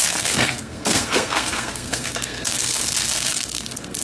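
Plastic shrink wrap around a bundle of prop banknotes crinkling as hands grip the bundle and pick at the wrap, in irregular crackly bursts.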